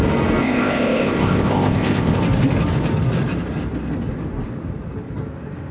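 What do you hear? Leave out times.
A train passing on the tracks, its wheels clattering over rail joints and points.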